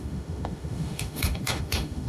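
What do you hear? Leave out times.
Hands squeezing and stretching glitter slime, giving faint scattered sticky clicks and pops.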